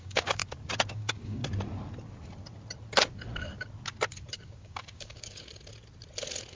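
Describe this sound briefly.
Scattered metallic clinks and taps as a steel 1-2-3 block, steel pieces and a small clamp are handled and set in place on a steel table.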